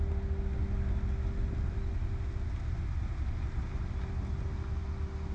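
Ford Super Duty pickup's engine running with a steady low rumble and hum as the truck pulls slowly away.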